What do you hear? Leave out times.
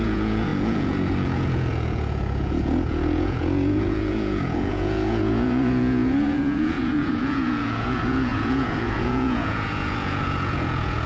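Motocross dirt bike engine revving hard and easing off again and again as it is ridden, heard from on the bike.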